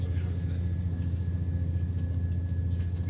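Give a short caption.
Steady low drone of a Southern Class 171 Turbostar diesel multiple unit under way, its underfloor diesel engines and running gear heard from inside the carriage, with a few faint ticks.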